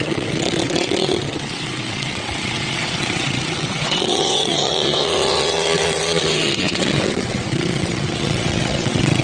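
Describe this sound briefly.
Small single-cylinder CG-type motorcycle being ridden, its engine pitch climbing in steps as it accelerates through the gears.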